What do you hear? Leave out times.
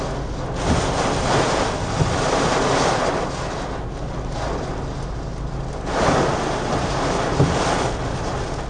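Hurricane Ida's gusting wind and rain buffeting a car, heard from inside the cabin.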